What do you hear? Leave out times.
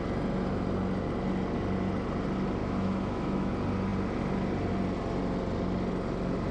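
TroyBilt riding lawn mower engine running steadily as the mower is driven across the lawn.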